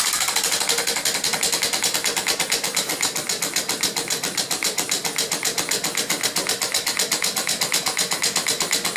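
3D-printed Stirling engine with glass syringe cylinders running on a spirit-lamp flame, its linkage and pistons giving a rapid, even clicking with each turn.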